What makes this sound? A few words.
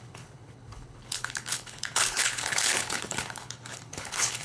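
card wrapper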